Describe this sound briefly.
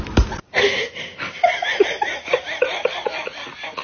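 People laughing off camera, in repeated short bursts of giggling and laughter that break off and start again several times.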